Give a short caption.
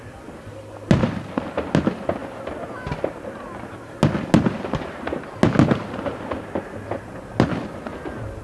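Aerial firework shells bursting overhead: about eight loud, sharp bangs at irregular intervals, each trailing off in a short echo.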